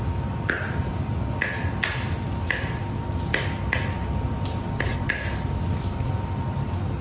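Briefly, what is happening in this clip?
Wooden spoon knocking and scraping cooked rice out of a wooden bowl onto a metal sheet pan.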